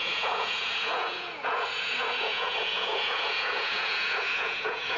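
Steady hiss of steam-train sound as a garden-scale model steam locomotive pulls its cars past, with a sudden jump in level about one and a half seconds in.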